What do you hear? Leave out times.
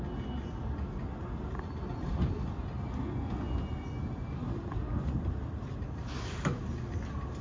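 Commuter train braking to a stop, heard from inside the carriage.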